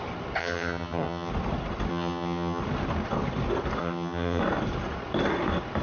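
Stone pestle grinding and stirring in a volcanic stone molcajete, mixing citrus juice into ground garlic and spices: a continuous rough scraping of stone on stone, after a couple of sharp knocks about half a second in.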